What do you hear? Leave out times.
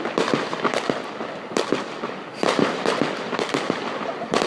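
Aerial fireworks going off.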